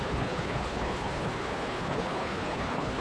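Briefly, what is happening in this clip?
Rocky mountain stream running over rock slabs and small cascades: a steady, even rush of water.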